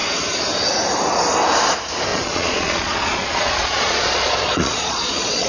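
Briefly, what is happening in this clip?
Carpet extraction stair tool.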